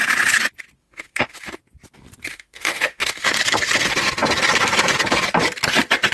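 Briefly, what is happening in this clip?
A wooden board being hand-sanded with a sanding block in several long runs of rough rubbing, after a few scattered scrapes and taps.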